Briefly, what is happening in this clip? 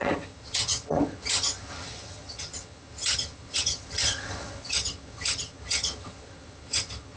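Steel grooming shears snipping through a small dog's fur: quick, crisp cuts in irregular runs, a couple of dozen in all.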